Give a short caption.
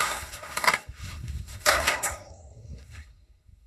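Clattering knocks as parts are handled and fitted against a tractor's steel wheel rim and hub. There are three main clusters of strikes, and several ring briefly.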